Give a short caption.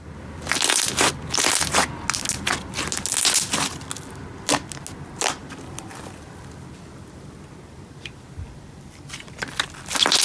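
Thick, glossy slime being poked, pressed and stretched by hand, making sharp sticky clicks and pops that come in bunches with quieter gaps between.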